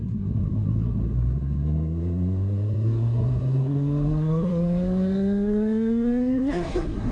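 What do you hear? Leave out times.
Kawasaki ZX-6R inline-four sportbike engine running with its stock muffler removed, heard from on the bike.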